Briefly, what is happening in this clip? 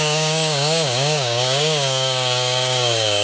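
Large two-stroke chainsaw running at high revs while cutting through trembesi wood, its engine note rising and dipping continuously as the bar bites and the load changes.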